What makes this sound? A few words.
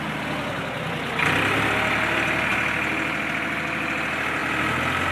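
tractor engine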